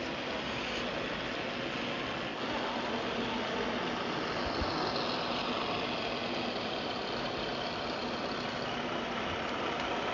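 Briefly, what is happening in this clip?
Radio-controlled scale model of a Ural 6x6 army truck crawling through mud. Its motor sound rises and falls in pitch with the throttle.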